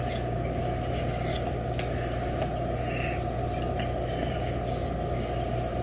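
Kitchen knife shaving small pieces off a raw carrot: faint, crisp little cuts and scrapes at irregular intervals over a steady low hum.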